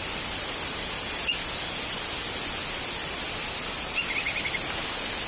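Forest ambience: a steady, very high-pitched insect hiss with faint bird notes, one short chirp about one and a half seconds in and a quick run of about six short notes near the end.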